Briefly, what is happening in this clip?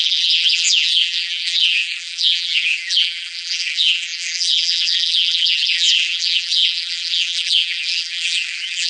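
A chorus of small songbirds chirping and trilling, many short calls overlapping without a break, with no low sounds beneath them.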